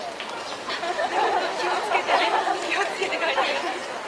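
Indistinct chatter of several voices talking quietly at close range.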